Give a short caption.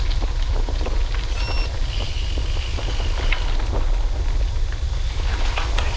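Wind buffeting the microphone as a steady low rumble, with irregular crackling footsteps through leaves and brush.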